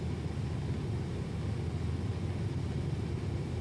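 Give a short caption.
Steady low cabin noise of a jet airliner in flight during descent: engine and rushing-air noise heard from inside the cabin at a window seat over the wing.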